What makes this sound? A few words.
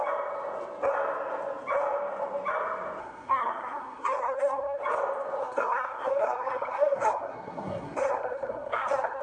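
dog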